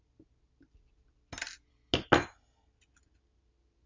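A small metal piece clinking down on a hard work surface: a short rustle about one and a half seconds in, then two quick, bright clinks.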